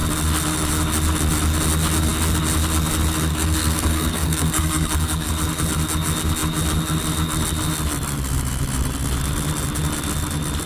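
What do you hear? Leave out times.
Quadcopter's electric motors and propellers, heard from the camera on board.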